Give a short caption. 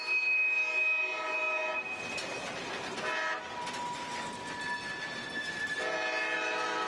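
Loaded freight cars rolling past close by, wheels rumbling on the rail.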